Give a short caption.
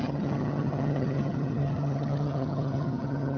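Electric motor and gear drive of a Traxxas TRX-4 Range Rover Classic scale RC crawler whirring steadily as it crawls over dirt.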